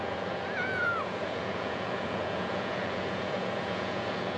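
Steady jet engine noise from a taxiing Ethiopian Cargo Boeing 777 freighter, its GE90 engines at low taxi power. A short wavering whistle-like chirp comes about half a second in.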